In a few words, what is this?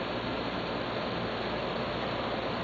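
air noise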